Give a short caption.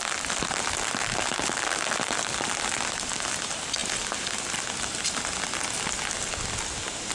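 Steady rain pattering on an umbrella held overhead: a dense hiss of drops with single louder drips ticking through.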